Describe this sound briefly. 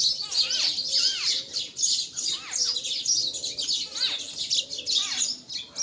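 A flock of babblers chattering.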